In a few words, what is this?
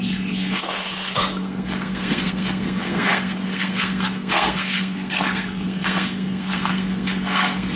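spray can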